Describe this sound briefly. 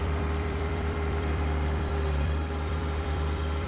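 Bobcat S185 skid-steer loader's diesel engine running steadily while the machine works and drives off.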